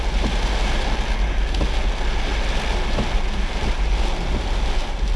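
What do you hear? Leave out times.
Heavy rain beating on a car's windshield and body, heard from inside the cabin over the steady low rumble of the car driving on a wet road.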